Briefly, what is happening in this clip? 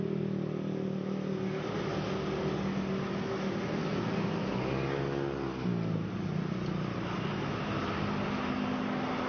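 A road vehicle's engine running close by, holding a steady hum.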